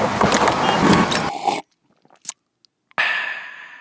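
Gas pump card reader: clicks and two short beeps as a card is inserted at the pump. After a break of about a second of silence, the pump starts dispensing fuel with a steady whine that trails off.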